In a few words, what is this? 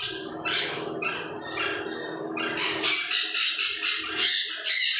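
parrot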